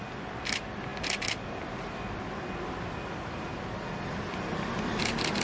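Approaching passenger train, its steady rumble growing louder toward the end, with a few short, high hissing bursts scattered through it.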